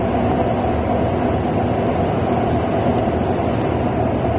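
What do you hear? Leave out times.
Steady drone of a large vehicle's engine and running noise heard from inside the cabin, with a low, even hum.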